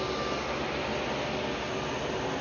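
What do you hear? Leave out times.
Diesel engine of a crawler tractor running steadily as it tills a flooded rice paddy, with a steady hum and low rumble.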